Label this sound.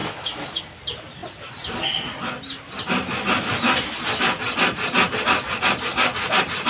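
scraping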